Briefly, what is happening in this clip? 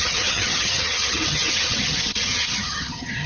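Pen-style mini electric rotary drill running with a steady high whine and hiss as its small bit drills holes into PVC pipe.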